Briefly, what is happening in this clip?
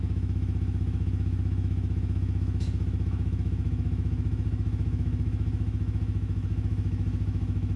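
Yamaha WR155R's single-cylinder four-stroke engine running steadily at idle through an aftermarket Norifumi Rocket 4 exhaust, loud and even in pitch with no revving.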